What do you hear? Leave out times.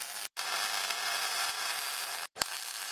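MIG welder tack-welding suspension brackets to a steel truck frame.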